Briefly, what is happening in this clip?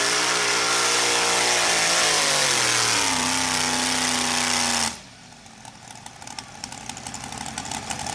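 Engine of a Farmall 1206 light modified pulling tractor revving up at the launch and held at high revs under load through the pull, its pitch wavering.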